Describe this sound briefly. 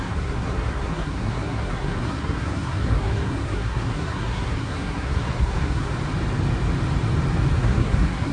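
In-cabin driving noise of a 2009 Nissan Tiida under way.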